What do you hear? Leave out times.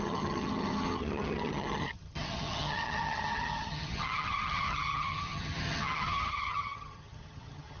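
A car driving fast.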